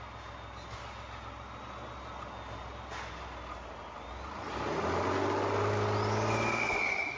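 2018 Ford F-150's 3.5-liter EcoBoost twin-turbo V6 idling on its stock air intake, then revved once. The engine climbs about four and a half seconds in, holds high for about two seconds with a thin high squeal near the top, and drops back to idle near the end.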